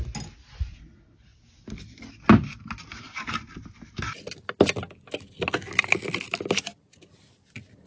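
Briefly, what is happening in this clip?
A wire whisk beating cream cheese and spices in a glass bowl.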